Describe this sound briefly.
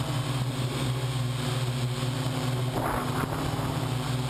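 Parrot AR.Drone quadcopter's four electric motors and propellers, heard from on board, buzzing steadily in flight.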